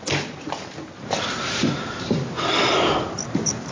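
Packing materials being handled: a few irregular sharp pops and clicks over light rustling.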